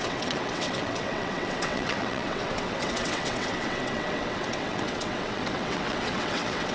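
Steady hiss with a faint constant high whine, and a few light ticks and rustles as shredded cheese is shaken from a plastic bag onto a tortilla.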